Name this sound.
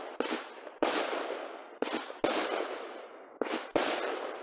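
fireworks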